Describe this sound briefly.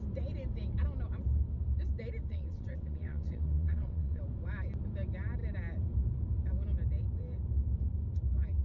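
A woman talking inside a moving car's cabin over its steady low road and engine rumble.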